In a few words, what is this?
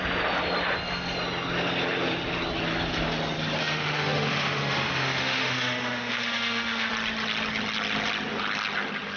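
propeller aircraft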